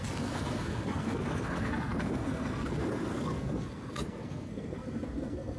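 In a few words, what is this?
vehicle engine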